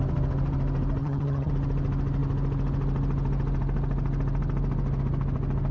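Helicopter's engine and rotor in flight heard from inside the cabin: a loud, steady drone with a strong low hum and a fast, even pulsing.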